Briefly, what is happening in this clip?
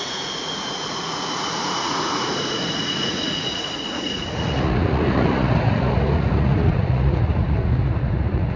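MiG-29's twin turbofan engines running on the ground.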